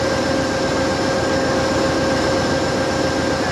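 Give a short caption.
Train noise, loud and steady.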